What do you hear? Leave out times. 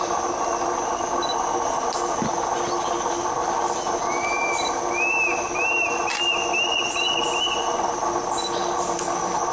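Forest ambience with a steady high insect drone.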